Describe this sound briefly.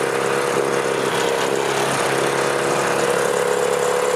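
A 1986 Evinrude 4 hp Yachtwin two-stroke twin outboard runs with its lower unit in a tub of water.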